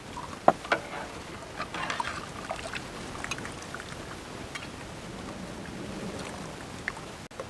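A metal ladle clinking against a large aluminium pot and glass tumblers while liquid coconut jelly mix is ladled into them: a few sharp clinks over a faint, steady background noise. Near the end, glasses are set down with a couple of knocks on a wooden table.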